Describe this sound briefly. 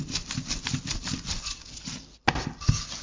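Rolling pin rolling out a rested pastry dough on a floured worktop.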